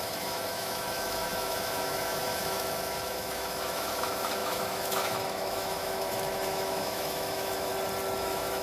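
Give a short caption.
Heavy lathe taking a roughing cut in solid steel plate: the spindle and gearbox run with a steady whine, and the tool peels off a thick chip that crackles and clatters as it breaks.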